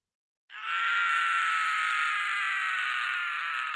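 A man's long cry of pain, starting just under a second in and sagging slowly in pitch as it goes on: the yell of someone just struck by a crossbow bolt.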